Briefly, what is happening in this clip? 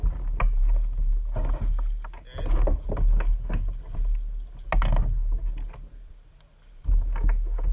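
Double-bladed kayak paddle dipping and splashing through the water stroke after stroke, with water dripping from the blades, beside a Vibe Yellowfin 100 sit-on-top kayak.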